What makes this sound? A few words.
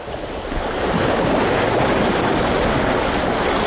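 waves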